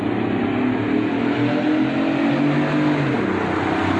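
Loud exhaust note of a 1998 Chevrolet Lumina LTZ's V6, running with the muffler deleted and an aftermarket intake, as the car drives toward the microphone. The engine note is steady, with a brief shift in pitch around the middle.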